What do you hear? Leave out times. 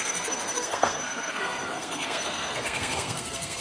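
Electric drive of a radio-controlled off-road model truck running and whirring as it climbs a dirt track.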